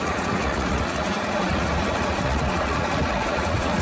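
Metal lathe running, spinning a UHMW plastic tube in its chuck: a steady mechanical drone with a faint, even ticking about five or six times a second.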